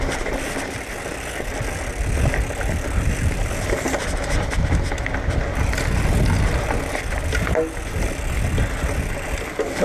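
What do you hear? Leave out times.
2019 Marin Bobcat Trail 5 hardtail mountain bike riding over a dirt singletrack: tyre rumble and wind on the helmet camera, swelling and fading with speed, with small rattles over bumps and one sharp knock late on.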